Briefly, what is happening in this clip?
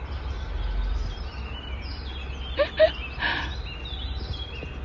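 A cat meowing.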